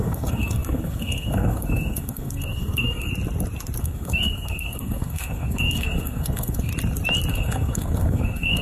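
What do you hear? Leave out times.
Wood fire burning in a steel fire pit, with frequent sharp crackles and pops.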